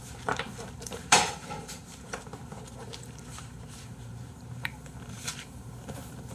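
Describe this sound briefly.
Scattered clicks, clacks and rustles of plastic takeout containers, wrappers and chopsticks being handled on a table.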